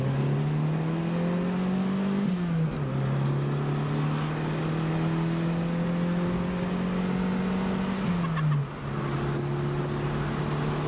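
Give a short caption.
Turbocharged Proton Saga's four-cylinder engine heard from inside the cabin while driving.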